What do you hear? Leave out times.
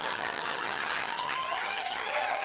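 Comedy-club audience applauding and laughing after a punchline, a dense steady clapping.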